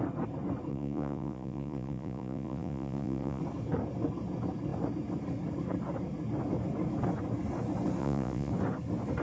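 Fishing boat engine running steadily with a deep drone, mixed with wind on the microphone and the rushing of sea water along the hulls.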